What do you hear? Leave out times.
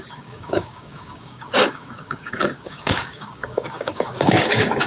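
Scissor blade scraping and cutting through packing tape on a cardboard box, with intermittent rustles, scrapes and taps as the cardboard is handled.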